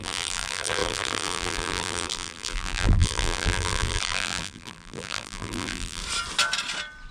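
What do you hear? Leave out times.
Steel shovels scraping into stony, gravelly soil, the blades grating and clinking against rocks in an irregular, continuous run of digging strokes.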